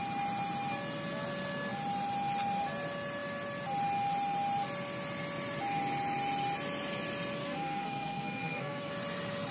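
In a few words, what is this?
crossing alarm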